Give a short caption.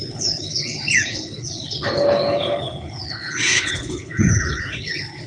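Birds chirping and calling in many short, quick notes over a steady low rumble.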